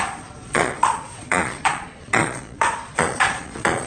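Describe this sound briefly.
Table tennis rally.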